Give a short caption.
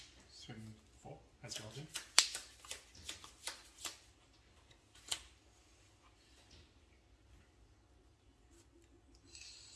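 Trading cards being handled and played onto a cloth playmat: a scattering of sharp card taps and clicks at irregular intervals.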